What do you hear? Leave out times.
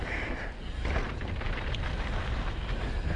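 Mountain bike riding fast down a dirt trail: tyres rumbling over the ground and wind buffeting the microphone, with frequent short knocks and rattles from the bike over bumps.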